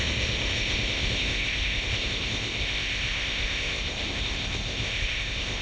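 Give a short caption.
Steady wind noise rushing over a helmet-mounted GoPro's microphone while riding a Kawasaki Versys 650 motorcycle at road speed, with a deep rumble and hiss and no engine note standing out.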